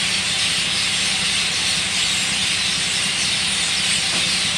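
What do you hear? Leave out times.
A large flock of small birds chirping together as they gather to roost at dusk, many calls merging into one dense, continuous high chatter, over a low steady hum.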